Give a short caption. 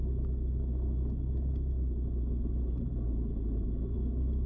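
ATV engine running steadily while riding a bumpy dirt track, with wind and road noise and scattered small knocks.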